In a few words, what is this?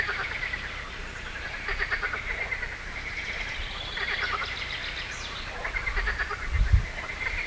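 frog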